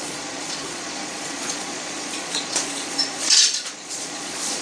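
A metal fork set down with a single sharp clink on a ceramic plate about three and a half seconds in, over a faint low hum.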